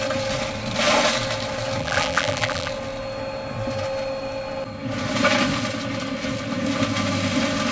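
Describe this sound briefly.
Vacuum cleaner running steadily with a constant motor hum, while crunchy debris crackles and rattles up the nozzle in several louder stretches.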